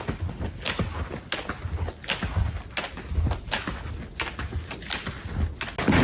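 Footsteps crunching through deep snow, a sharp crunch about every three-quarters of a second at an even walking pace. Near the end the crunching suddenly becomes much louder and closer.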